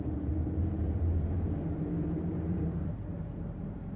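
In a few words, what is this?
bus engine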